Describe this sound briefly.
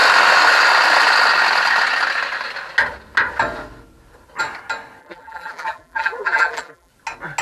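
Sawzall reciprocating saw cutting through a pickup's steel exhaust pipe just ahead of the muffler.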